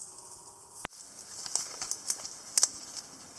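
Footsteps on a mulched garden path, a run of irregular crackling steps with the loudest near the end, and one sharp click a little over half a second in.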